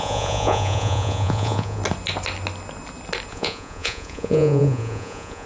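A run of sharp clicks, then a dog's short groan that falls in pitch near the end.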